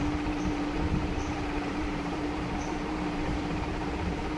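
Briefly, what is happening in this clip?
Steady machine hum on one low pitch over an even hiss.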